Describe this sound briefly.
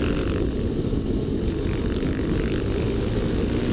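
Single-cylinder four-stroke motorcycle engine heard on board at speed, its revs rising and falling again and again through a run of bends.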